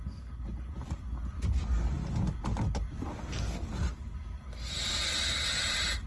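A draw on a sub-ohm vape with a Cloud Beast King tank: a steady airy hiss of air rushing through the tank for about a second and a half, cutting off sharply near the end. It is preceded by low thumps, rustling and clicks of handling about one and a half to three and a half seconds in.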